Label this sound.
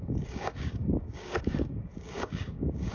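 knife chopping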